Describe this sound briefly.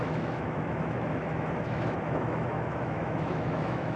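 High-reach demolition excavator running with a steady low drone from its engine and hydraulics as its crusher works at the concrete of a tower block, under a continuous noisy wash.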